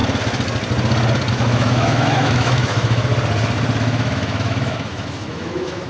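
A small engine running with a steady low chug, loudest about two seconds in and fading about five seconds in.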